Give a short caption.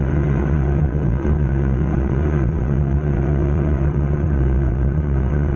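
Go-kart's 208cc single-cylinder engine running steadily as the kart is driven through mud.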